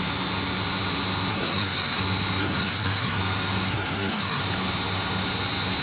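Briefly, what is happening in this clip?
Snack-food extrusion line running: a steady machine hum with a constant high-pitched whine over it.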